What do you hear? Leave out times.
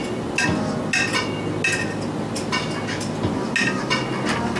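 Light, irregular clinks and taps against a ceramic dinner plate as food is placed and arranged on it by hand, each with a short ringing tone.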